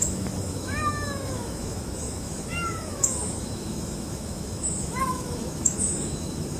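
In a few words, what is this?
cat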